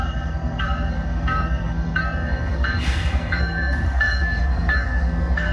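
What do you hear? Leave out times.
BNSF diesel locomotive approaching and passing close by, its engine rumbling deep and growing louder as it nears.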